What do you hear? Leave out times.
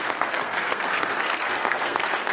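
Audience applauding: a room full of people clapping, a steady dense patter of many hands.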